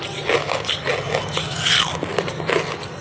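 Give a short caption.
Lumps of charcoal being bitten and chewed.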